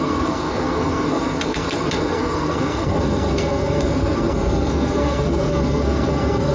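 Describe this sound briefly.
A large aluminium pot of water at a rolling boil over a gas burner: a steady rumbling roar of flame and bubbling water.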